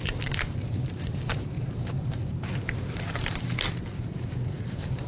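Washed lettuce leaves being torn apart by hand: a few short, crisp rips and crunches at uneven intervals, over a steady low room hum.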